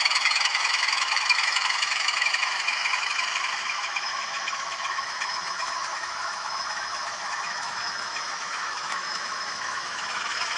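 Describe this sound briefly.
OO gauge model trains running on Hornby track, a steady rattling clatter of wheels and motors over rail joints and points.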